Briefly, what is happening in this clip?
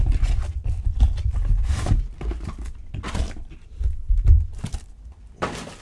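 Hands tearing open a Topps Chrome Sapphire Edition trading-card box and its foil pack: a run of short tearing and crinkling noises.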